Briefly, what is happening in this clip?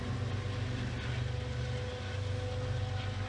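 MBTA commuter rail coaches, a mix of single-level and bilevel cars, rolling past close by.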